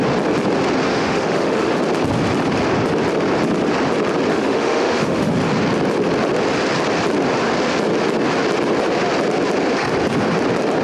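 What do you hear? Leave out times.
Aerial firework shells bursting in a dense, unbroken barrage with crackling, loud throughout.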